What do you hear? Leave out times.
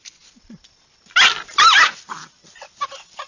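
Puppy yelping in high, falling cries as a rooster attacks it.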